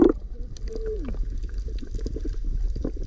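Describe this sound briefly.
Muffled underwater sound of a camera going under the sea surface: a steady low rumble of water with clicks and gurgling bubbles.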